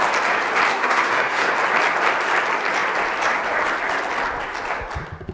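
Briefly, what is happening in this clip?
Audience applauding a lecturer's introduction.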